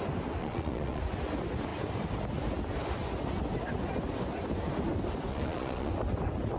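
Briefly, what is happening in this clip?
Surf breaking and washing up a sandy beach in a steady rush, with wind buffeting the microphone.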